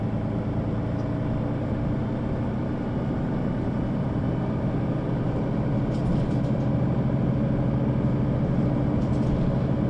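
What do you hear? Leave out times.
Diesel engine of a Mercedes-Benz O 530 G Citaro articulated bus running steadily with a low hum that holds one pitch throughout, as when the bus stands idling.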